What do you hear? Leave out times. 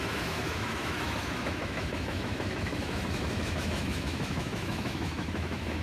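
Loaded coal train's open-top hopper cars rolling past: a steady rumble of steel wheels on the rails with a continuous run of clicks over the rail joints.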